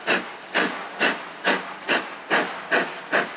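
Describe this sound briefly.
GWR Hall class 4-6-0 steam locomotive 6960 working a train.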